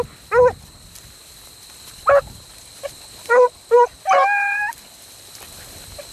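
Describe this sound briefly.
Beagles baying while trailing a rabbit through field cover.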